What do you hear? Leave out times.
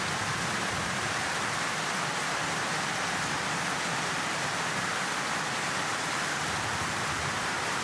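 Heavy rain pouring down steadily.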